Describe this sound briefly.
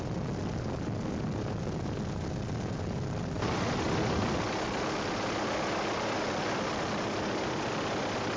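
Helicopter in flight, heard from on board: a loud, steady noise of engine, rotor and rushing air.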